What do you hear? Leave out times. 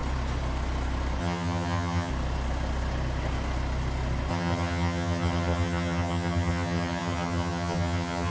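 Tractor engine running steadily to work a tipping trailer unloading barley in bulk, under the hiss of the grain pouring out.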